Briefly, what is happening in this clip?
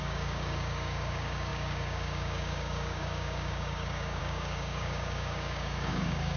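Vermeer stump grinder's engine running steadily at working speed while its cutter wheel grinds through a stump and soil, a dense hiss of cutting over the engine note.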